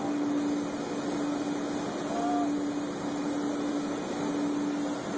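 Heavy industrial machinery running steadily: an even rumble with a constant hum on one note.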